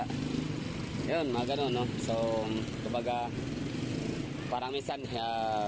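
Motorcycles and motorcycle-sidecar tricycles running in street traffic, a steady low engine hum, with a man talking over it in short bursts.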